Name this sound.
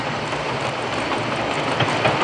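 train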